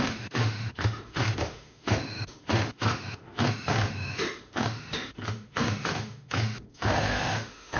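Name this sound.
hand tools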